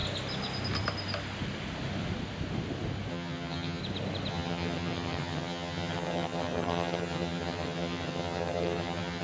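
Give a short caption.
Steady outdoor wind noise.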